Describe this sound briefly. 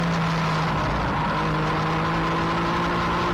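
Triumph Daytona 675's inline three-cylinder engine running hard at speed on track.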